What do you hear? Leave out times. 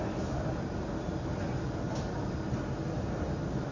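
Steady hum of a stationary Kawasaki Heavy Industries C151 metro train's interior, its air conditioning running with the doors open at the platform.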